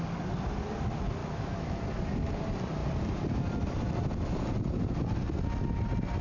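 Wind buffeting the phone's microphone, a steady loud rushing rumble.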